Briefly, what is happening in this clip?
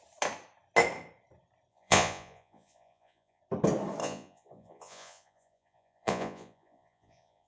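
Kitchenware being handled: about a dozen sharp knocks and clinks at irregular intervals, each with a short ring, over a faint steady hum.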